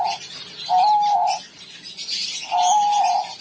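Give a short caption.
Male diamond dove cooing in courtship display.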